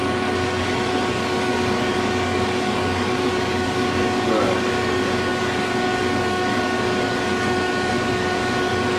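Steady fan-like background hiss with a few faint steady tones, even in level throughout; a brief low mutter about four and a half seconds in.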